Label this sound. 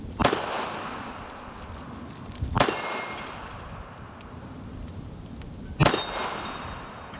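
pistol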